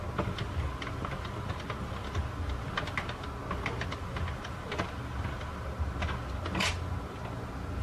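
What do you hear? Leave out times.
Plastic circular knitting machine being hand-cranked round, its needles clicking and clacking unevenly over a low steady rumble.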